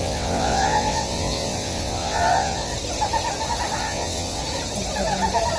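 A chorus of frogs croaking in a stream pool, many calls overlapping, with a new cluster of rattling croaks about every second. It is a spring breeding chorus.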